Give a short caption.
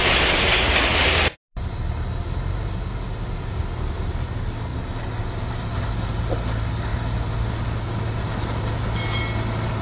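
Diesel tractor engine running under load as a New Holland 3600 tractor pulls a sugarcane trailer across the field.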